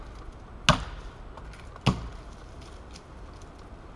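Wetterlings Forest Axe chopping into the trunk of a dead standing tree: three sharp blows about a second apart, then a pause of about two seconds.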